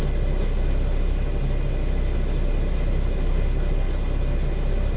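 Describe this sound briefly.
Car engine idling, heard from inside the cabin: a steady low rumble that does not change.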